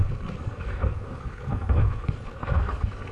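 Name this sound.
water splashing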